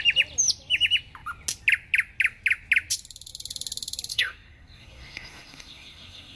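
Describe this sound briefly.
Nightingale singing.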